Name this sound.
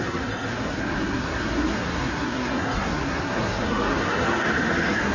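siren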